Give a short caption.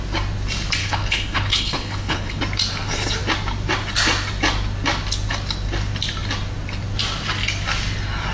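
Chewing of stir-fried bamboo shoot slices: many irregular crisp crunches and wet mouth sounds, with the odd tap of chopsticks on the bowl, over a steady low hum.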